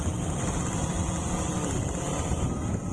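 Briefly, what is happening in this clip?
Drone's electric motors and propellers heard close from the camera mounted on the drone as it hovers: a steady whine made of several pitches together, with a strong high hiss over it.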